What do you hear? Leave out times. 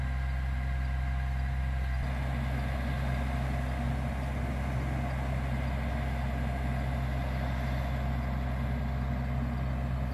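Crane truck's engine running steadily to drive the boom's hydraulics while a pallet is lifted off the bed.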